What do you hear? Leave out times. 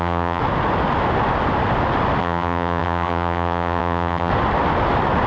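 Cessna 172 in steady cruising flight: an even, unchanging rush of wind and engine-and-propeller noise, heard from outside the cabin, with no change in power.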